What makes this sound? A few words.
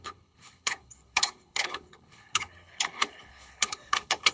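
wrench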